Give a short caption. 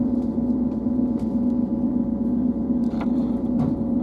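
Class 158 diesel multiple unit's underfloor diesel engine running steadily, heard inside the carriage: a constant low hum with a slight pulse.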